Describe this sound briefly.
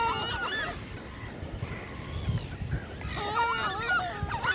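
A flock of large waterbirds calling from the marsh.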